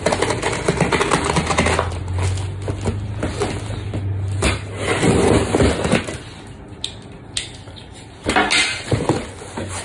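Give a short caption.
Cardboard shipping box being opened by hand: irregular scraping, scratching and clicking at the taped flaps and cardboard.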